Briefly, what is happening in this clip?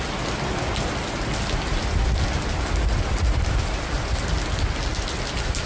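Steady rain falling, with many small drop ticks over an even hiss and a low rumble underneath.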